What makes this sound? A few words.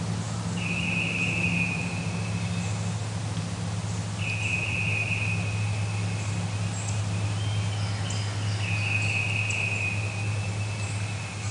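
wild turkey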